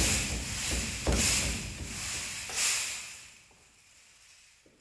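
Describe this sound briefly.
Sequin-and-fringe costume shaking and rustling with footfalls on a wooden floor, coming in uneven strokes.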